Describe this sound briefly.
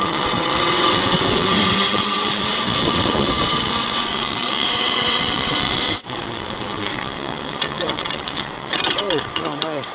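Rushing river water, broken by several abrupt cuts.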